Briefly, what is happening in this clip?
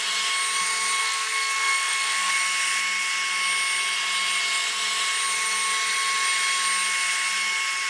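Wood router running at speed on a pantograph, its bit carving a spirograph pattern into a wooden disk: a steady high whine over a hiss of cutting.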